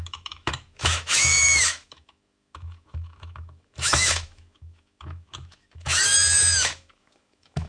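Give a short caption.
Cordless drill-driver backing screws out of a plastic power-tool housing in five short whirring bursts, the last one the longest. Clicks and rattles of screws and parts being handled come in between.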